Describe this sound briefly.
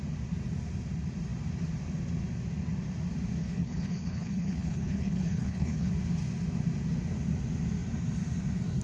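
Freight cars of a passing freight train rolling by.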